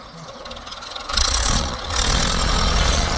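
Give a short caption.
ITM 285 (Massey Ferguson 285) tractor's four-cylinder diesel engine running.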